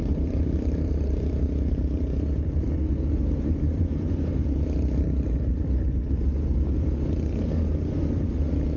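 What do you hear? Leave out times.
ATV engine running steadily while the machine is ridden, with a deep, continuous rumble.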